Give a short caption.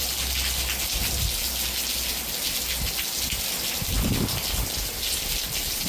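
Steady rain falling, a constant hiss with a dense patter of individual drops.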